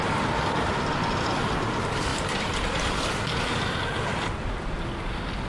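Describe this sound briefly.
Steady city street noise of traffic.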